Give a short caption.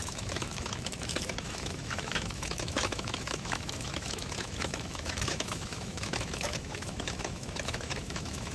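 Dense, irregular small clicks and taps of plastic cassette parts and small tools being handled on a perforated metal table while a cassette tape is taken apart.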